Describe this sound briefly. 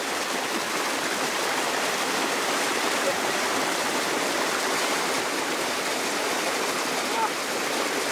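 Small rocky stream pouring over a little cascade: a loud, steady rush of water.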